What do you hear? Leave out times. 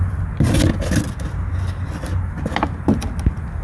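Thin plastic water jug, cut in half, crinkling and clicking as its top half is lifted off and pressed back on over the bottom half. The sound comes in irregular cracks.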